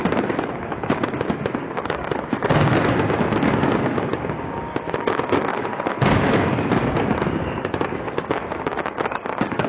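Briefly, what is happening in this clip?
Loud fireworks display: dense, rapid crackling from crackling stars goes on throughout.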